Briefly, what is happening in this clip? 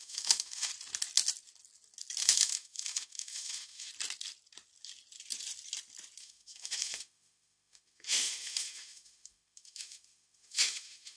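Dry wooden branches crackling and snapping as they are broken and handled.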